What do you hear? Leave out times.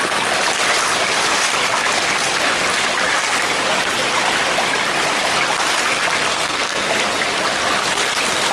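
Footsteps crunching through dry fallen leaves, in irregular crackles over a steady hiss.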